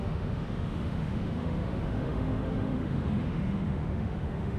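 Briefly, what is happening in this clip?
Steady city road traffic: cars and motorbikes passing continuously, a dense engine and tyre rumble that swells and eases as each vehicle goes by.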